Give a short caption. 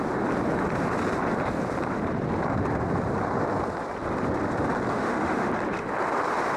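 Skis sliding and scraping steadily over groomed snow on a run, mixed with wind rushing over the microphone.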